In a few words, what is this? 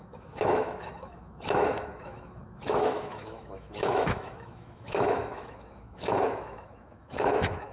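slide hammer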